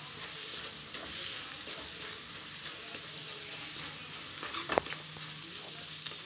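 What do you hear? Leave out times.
Sliced onions and green chillies sizzling in hot coconut oil as the ground spice masala is fried in with them in a wok. A wooden spatula stirs, scraping and knocking against the pan.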